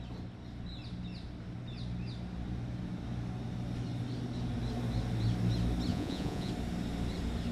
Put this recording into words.
early morning iun suburbian Amastelveen bird in the Handkerchief tree